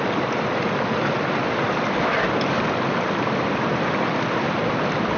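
Steady rush of fast water pouring over and below a dam spillway, with one brief louder swell about two seconds in.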